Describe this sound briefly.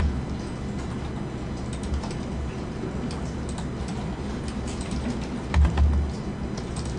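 Computer keyboard keystrokes at an irregular pace, with about seven heavier key presses knocking through the desk, over a low steady background hum.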